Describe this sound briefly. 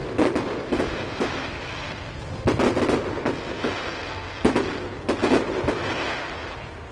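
Fireworks display: a rapid run of aerial shells bursting in clusters of bangs.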